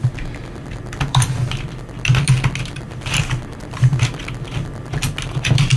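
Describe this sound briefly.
Typing on a computer keyboard: irregular runs of keystrokes separated by short pauses, as a phone number and a name are keyed in.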